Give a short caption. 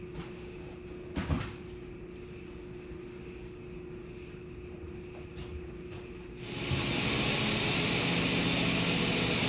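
Rigid foam pieces handled in a workshop, with a few light knocks over a steady hum.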